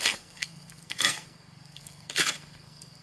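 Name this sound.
scraping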